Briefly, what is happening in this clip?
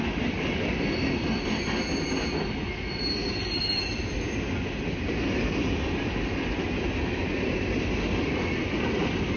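Empty coal hopper cars of a long freight train rolling past at speed: a steady loud rumble and rattle of steel wheels on rail.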